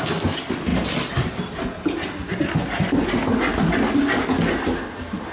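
A Shiba Inu moving over wooden stairs: a busy run of claw clicks and scuffs, with short dog vocal sounds mixed in.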